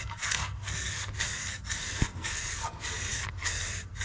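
Aerosol spray paint can with a trigger grip spraying rust-reforming paint onto a truck frame: the hiss comes in short bursts, about two a second, as the trigger is pulled and let go.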